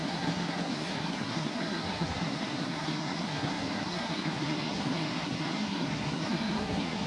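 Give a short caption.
Portland Streetcar running, heard from inside the car.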